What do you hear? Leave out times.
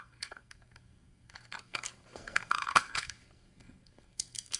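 Plastic Plarail toy train cars handled by hand: irregular clicks and rattles as the cars are set on the plastic track and coupled together.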